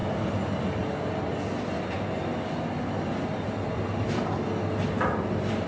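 Steady low rumbling hum with no speech, and a couple of faint clicks about four and a half seconds in.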